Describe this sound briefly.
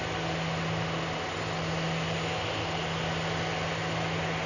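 Steady mechanical hum and hiss from an Airbus A340-300 being towed by a towbarless tug, with a constant low drone under it.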